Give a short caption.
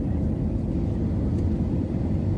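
Airbus A320 cabin noise on landing approach, heard from inside the cabin: a steady low rumble of engine and airflow noise.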